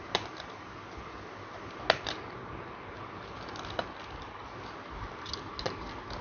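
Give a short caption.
Scissors snipping the plastic ties that hold a plastic toy Ferris wheel in its packaging, with the plastic parts clacking: a handful of sharp clicks.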